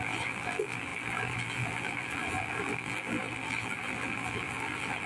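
Mobile corn sheller running steadily under load: its engine and threshing drum make an even, continuous mechanical noise as unhusked cobs are fed in and shelled kernels pour out of its chutes.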